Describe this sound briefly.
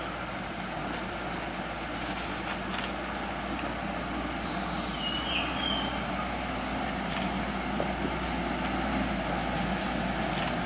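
Mitsubishi Pajero 4x4's engine running steadily as the vehicle crawls over a rocky trail, growing gradually louder as it comes closer.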